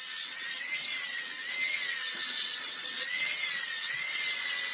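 Angle grinder fitted with a 220-grit sanding disc running at speed against a forged steel hammer head: a high whine that wavers slightly in pitch as the disc is pressed and moved, over a strong hiss of abrasive on metal.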